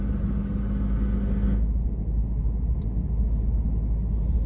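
Car interior noise while driving: a steady low rumble of engine and road, with a steady hum and hiss that stop about two seconds in.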